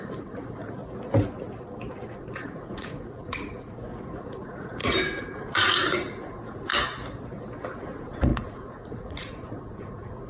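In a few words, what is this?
cutlery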